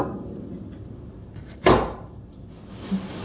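A single sharp knock on the wooden table about halfway through, as something is set down or bumped near the phone. Faint rustling of handling follows near the end.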